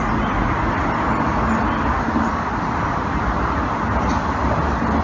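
Steady low rumble of outdoor background noise, typical of distant road traffic, with a few faint high chirps over it.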